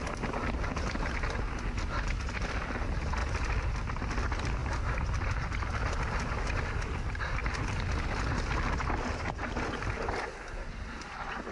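Wind rushing over the camera microphone while a mountain bike rides fast down a dirt trail. Tyres roll on loose dirt and the bike clatters, with many small rattles and knocks over a deep, steady rumble. The noise eases off near the end.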